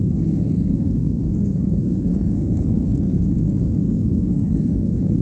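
Steady, loud low rumble of jet engines and airflow heard inside the cabin of a Ryanair Boeing 737 airliner.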